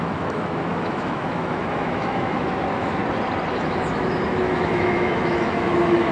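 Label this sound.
electric train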